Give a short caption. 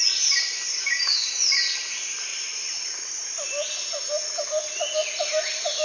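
Nature ambience of several birds calling over a steady high insect-like hiss: repeated short chirps and downward-sweeping whistles.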